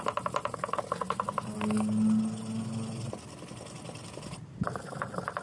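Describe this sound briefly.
A stiff hand brush scrubbing a wet steel axe head on a wooden table, in runs of rapid back-and-forth strokes, cleaning off rust and grime.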